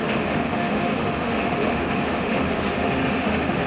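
Scania CN113ALB articulated city bus's diesel engine idling steadily with the bus at a standstill.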